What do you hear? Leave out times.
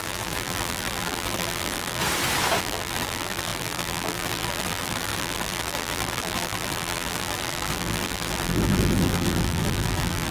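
Heavy thunderstorm rain pouring steadily, with scattered sharp ticks.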